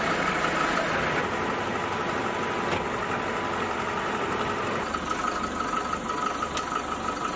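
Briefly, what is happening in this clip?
Small backhoe loader's engine running steadily with a thin high whine.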